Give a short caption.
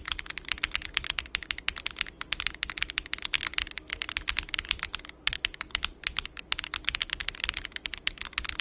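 Mechanical keyboard typing on an Akko ACR Pro Alice Plus: gasket-mounted, polycarbonate plate, lubed Akko Crystal switches and ASA-profile keycaps.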